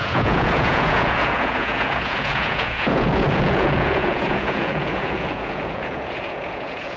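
A loud, long rumbling blast from a film soundtrack. It swells up just after the start, surges again about two and a half seconds in, then slowly fades.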